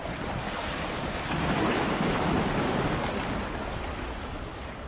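Sea waves washing and breaking over breakwater rocks, with wind buffeting the microphone. A wave surges louder about one and a half to two and a half seconds in.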